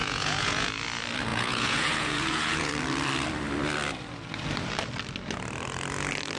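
Motocross motorcycles racing around a dirt track, their engines revving and running, louder in the first half. Several sharp clicks in the second half.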